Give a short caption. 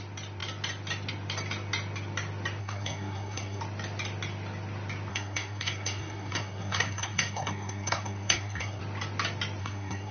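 Metal spoon beating eggs and vanilla in a ceramic bowl: rapid, continuous clinking and scraping of the spoon against the bowl, over a steady low hum.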